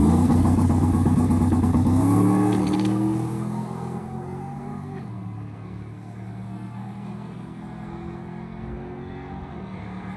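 Chevrolet Trailblazer drag truck launching at full throttle with its rear tyres spinning. The engine pitch climbs sharply, drops at a gear change about two seconds in and climbs again, then fades as the truck pulls away down the track.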